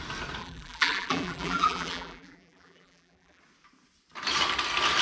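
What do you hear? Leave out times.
Hydraulic floor jack being worked under the front of a pickup, its metal parts rattling and clattering in three stretches.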